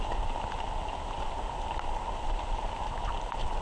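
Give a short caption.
Footsteps of people walking on a wet, muddy forest path, uneven and irregular, with scattered sharp clicks over a steady hiss.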